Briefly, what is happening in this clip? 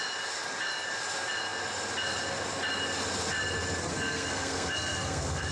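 Amtrak passenger train led by a GE Genesis diesel locomotive passing close by.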